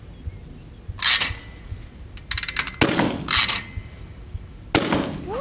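Two shots from an over-under shotgun, about two seconds apart, each a sharp report with a short low tail.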